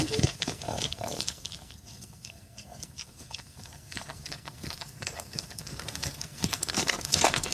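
Hoofbeats of a saddled young Friesian-Appaloosa cross cantering on dry grass in a round pen, growing louder near the end as the horse passes close by.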